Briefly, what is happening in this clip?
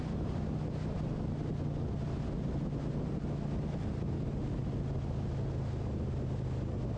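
Vehicle engine running steadily on the move, with road and wind noise; the engine note shifts up and down a few times.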